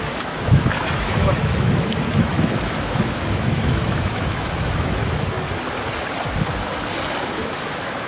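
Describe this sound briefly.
Shallow water sloshing and splashing around a wader's legs.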